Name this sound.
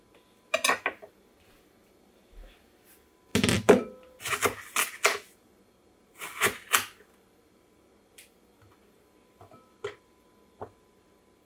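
knife chopping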